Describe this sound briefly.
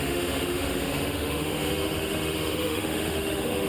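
Powered paraglider's engine and propeller running steadily in flight.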